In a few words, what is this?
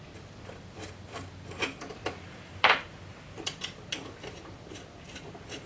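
bolts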